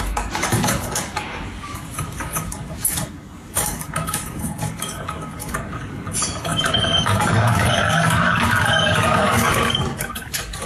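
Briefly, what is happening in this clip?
Small toys being pushed, picked up and set down by a monk parakeet, clicking and knocking on a wooden tabletop in short, irregular taps.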